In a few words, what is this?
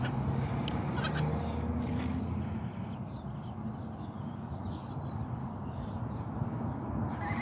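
goat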